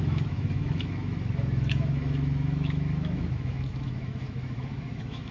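Low steady hum of an engine running nearby, strongest for the first three and a half seconds and then weaker. Over it come faint clicks of chewing and of roasted chicken being torn apart by hand.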